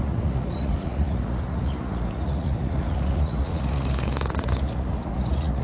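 Cat purring while being stroked, a steady low rumble, with a short buzzy rasp about four seconds in.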